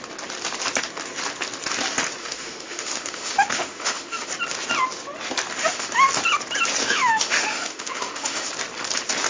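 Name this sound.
puppy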